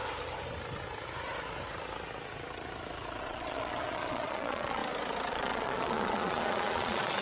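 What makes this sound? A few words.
helicopter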